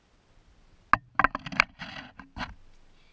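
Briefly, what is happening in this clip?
Kitchen handling noises.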